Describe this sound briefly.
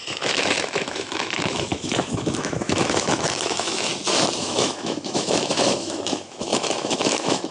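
A plastic bag of potting mix crinkling and rustling in irregular crackles as it is handled and tipped into a pot.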